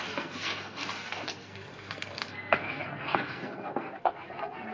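A metal ladle stirring custard in a metal pot, scraping and clinking against the pot's sides and bottom, with a couple of sharper clinks.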